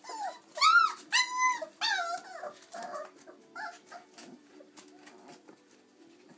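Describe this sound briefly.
Chocolate Labrador Retriever puppies, about four weeks old, yipping and squeaking as they play-fight, in bursts of short high calls with pauses between.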